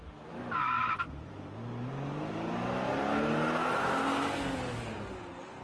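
A short, loud, high screech about half a second in, then a car engine revving up, swelling and dying away.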